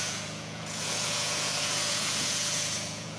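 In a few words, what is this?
cicada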